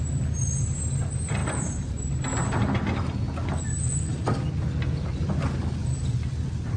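Small electric motors of a radio-controlled toy excavator whirring steadily, with a high whine that comes and goes. Sand scrapes and spills several times as its bucket digs and tips a load into a toy dump truck's bed.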